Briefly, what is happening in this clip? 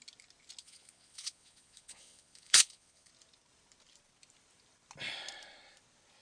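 Plastic parts of a Transformers Energon Devastator combiner toy being worked by hand.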